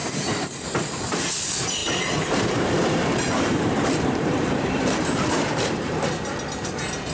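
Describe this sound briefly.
Passenger coaches rolling past close by, wheels clattering over the rails.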